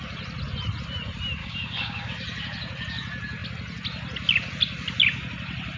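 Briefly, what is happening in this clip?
Small birds chirping.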